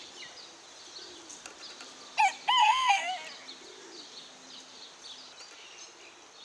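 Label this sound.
rooster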